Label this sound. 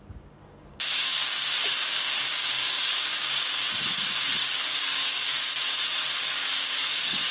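wood lathe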